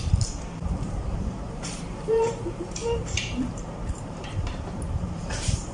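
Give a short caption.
Children eating at a table.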